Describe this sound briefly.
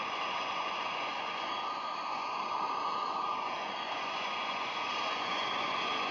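Handheld gas torch burning with a steady, loud hiss as its flame heats a copper pipe joint for soft soldering.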